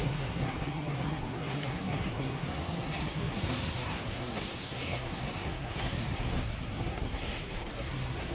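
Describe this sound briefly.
Freight train rolling steadily past at close range, the wagons' wheels running on the rails.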